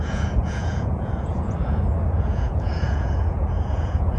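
Steady low wind rumble on the microphone, with faint, broken high-pitched chirping sounds in the background.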